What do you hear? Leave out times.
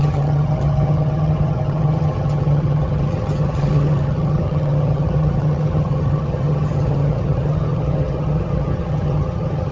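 Cabin sound of a 2010 New Flyer DE40LFA diesel-electric hybrid bus under way: a steady low drone from the Cummins ISL diesel mixed with the whine of the Allison EP40 hybrid drive, with a few light rattles.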